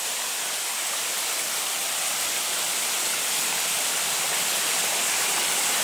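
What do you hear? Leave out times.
Small brook running over rocks.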